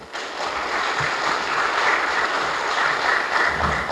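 Audience applauding, a steady clapping that starts just after the speaker stops and holds evenly.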